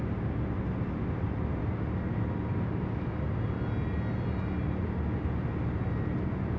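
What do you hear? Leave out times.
A loud, steady roar of noise with a few low, steady hums running through it, unchanging throughout.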